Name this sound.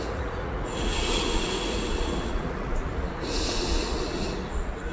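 breathing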